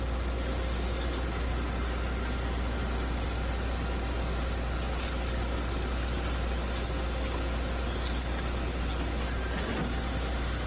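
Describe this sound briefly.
Oberg oil filter and scrap metal shear baler running with a steady low hum and a couple of steady tones.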